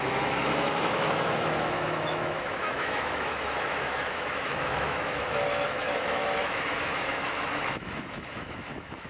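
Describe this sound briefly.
Heavy trucks driving past in a parade, their diesel engines running, the sound swelling and easing as each one goes by.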